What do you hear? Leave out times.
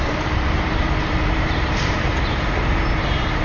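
City street traffic: a steady wash of car and truck engine and tyre noise.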